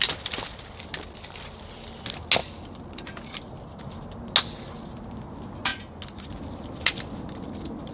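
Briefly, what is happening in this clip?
Dry twigs snapping and crackling while a small kindling fire is laid and lit.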